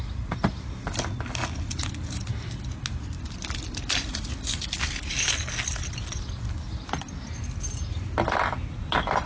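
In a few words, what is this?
screws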